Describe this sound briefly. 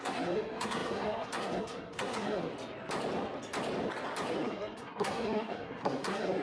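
Sustained small-arms gunfire.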